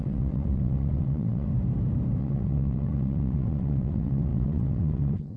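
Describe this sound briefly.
Steady cabin roar of an Airbus A319 airliner in descent, heard over the wing: engine and airflow noise, heaviest in the low range.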